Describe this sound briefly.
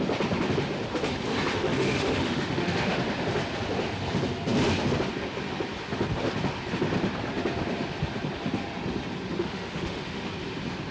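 Passenger express train running at high speed: a steady rush of wheels clattering over the rails.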